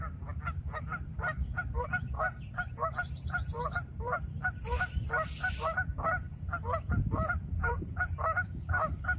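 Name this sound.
goose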